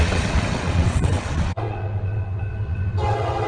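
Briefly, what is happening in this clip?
Freight cars rolling past with a loud, steady rumble and rattle of wheels on rail.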